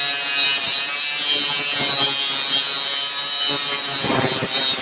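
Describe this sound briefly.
Angle grinder with a 4.5-inch thin cutoff wheel cutting through steel angle iron: a steady high motor whine over a gritty hiss of the wheel biting the metal.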